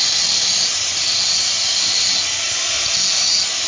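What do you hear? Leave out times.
Handheld angle grinder running at full speed, its cut-off disc slicing through a round steel tube: a steady high whine with the hiss of the disc biting the metal.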